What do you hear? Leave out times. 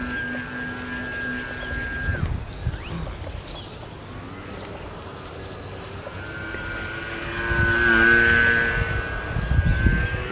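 Small radio-controlled aerobatic model plane's electric motor whining, its pitch rising and falling with throttle and cutting in and out.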